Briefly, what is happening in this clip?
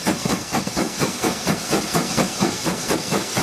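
BR Standard Class 5 4-6-0 steam locomotive No. 73082 Camelot working hard under way, heard close up from beside its boiler: a steady, quick beat of exhaust chuffs over the rumble of the wheels and motion.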